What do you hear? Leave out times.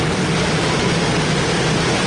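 Engines of a pack of small single-seat race cars running together as they lap the oval, a steady dense buzz that shifts slightly in pitch as the cars go by.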